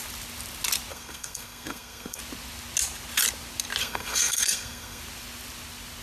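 Metallic clicks and clinks of a 6.5 Creedmoor AR-style rifle being broken open: the upper receiver is pivoted off the lower and the bolt carrier group is slid out of the upper. It comes as a string of short, separate clicks, with the loudest a little past halfway and a quick cluster about four and a half seconds in.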